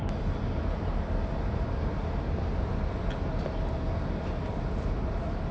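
Steady low outdoor rumble with a faint steady hum over it and a few light clicks.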